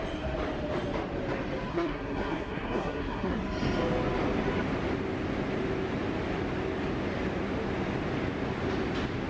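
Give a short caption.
New York City Subway R62A train rolling along the station platform: a loud, steady rumble with wheel clatter and faint gliding tones.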